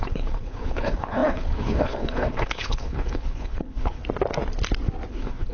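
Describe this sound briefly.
Close-miked mouth sounds of a person chewing soft cream-filled bread coated in meat floss: irregular wet smacks and squishy clicks, over a steady low rumble.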